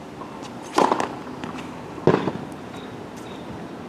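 Tennis serve: the racket strikes the ball with a sharp pop about a second in. A second sharp pop of about the same loudness follows just over a second later.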